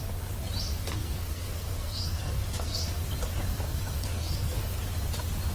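Short high chirps, about one a second, like a small bird's, over a steady low hum and hiss. A few faint clicks come in between.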